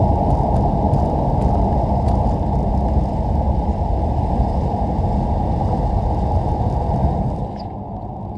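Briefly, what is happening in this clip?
2019 Dodge Challenger Scat Pack's 392 HEMI V8 running through a mid-muffler delete with Dynomax Mini Bullet mufflers.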